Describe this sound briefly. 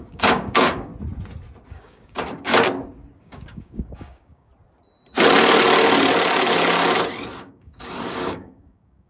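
Cordless drill-driver backing out the trunk-lid hinge bolts.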